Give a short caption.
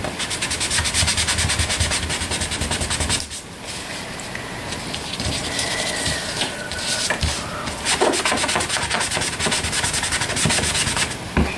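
Ink sponge rubbed in quick small strokes over cardstock, blending ink along a torn-paper mask: a scratchy rubbing in several spells.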